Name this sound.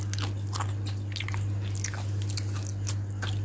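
chewing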